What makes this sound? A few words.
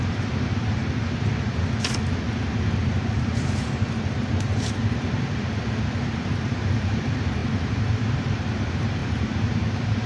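background hum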